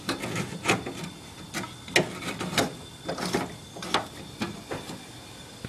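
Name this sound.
engine bay handling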